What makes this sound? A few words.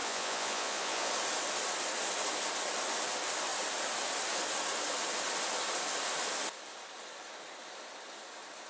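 rain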